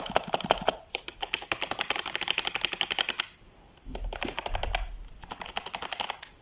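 Fast typing on a Logitech G213 Prodigy gaming keyboard's membrane keys: quick runs of soft key clacks in several bursts, with a short pause a little past the middle. It is kind of quiet.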